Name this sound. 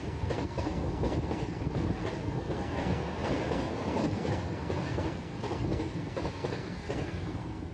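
train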